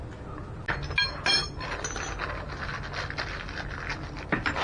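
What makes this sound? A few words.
metal fittings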